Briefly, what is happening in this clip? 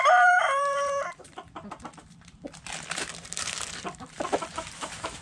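Chickens in a coop.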